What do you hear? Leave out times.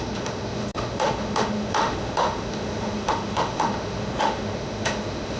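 Irregular clicks, taps and knocks of hard plastic and metal parts being handled and fitted together on a string trimmer during reassembly.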